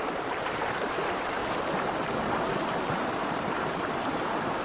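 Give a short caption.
Shallow rocky stream rushing steadily over stones.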